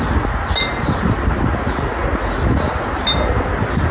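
A metal spoon clinking twice against a dish, about two and a half seconds apart, each clink ringing briefly.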